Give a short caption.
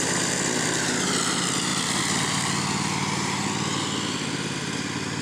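Zero-turn riding lawn mower running steadily while mowing, its engine a constant hum.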